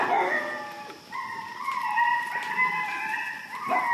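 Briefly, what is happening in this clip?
Puppies yapping and barking in play, in several clusters of short, high calls separated by quieter gaps. A faint steady high hum runs underneath.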